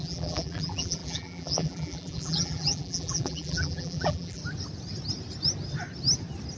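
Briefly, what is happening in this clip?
Grey francolin chicks giving many rapid, high-pitched peeps, faint and almost continuous, with a few lower calls and clicks here and there.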